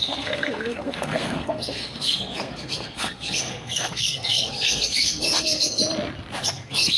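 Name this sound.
birds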